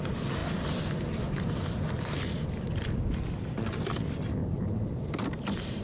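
Handling noises from fishing gear: a zippered pouch being opened and items shuffled in a plastic tackle box, with a sharp click about five seconds in, over a steady low rumble.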